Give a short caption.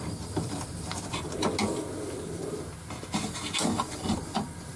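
Scattered light metal clicks and small scrapes of a screwdriver working the screw on a clockwork gramophone's brass speed-control lever.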